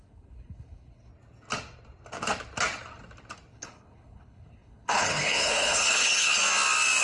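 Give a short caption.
A few sharp knocks.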